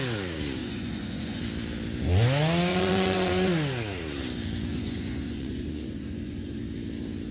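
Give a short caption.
Stihl MS 250 two-stroke chainsaw idling, revved to full throttle in four short bursts that rise and fall in pitch, cutting brush.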